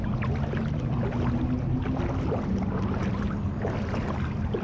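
A motor vehicle's engine running with a steady hum, under many small patters and splashes of heavy rain and water.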